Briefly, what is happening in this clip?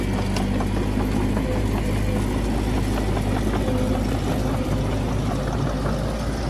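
Heavy diesel earthmoving engine, likely the bulldozer, running steadily throughout.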